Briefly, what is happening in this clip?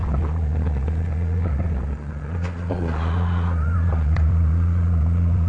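Bicycle rattling along a bumpy dirt track.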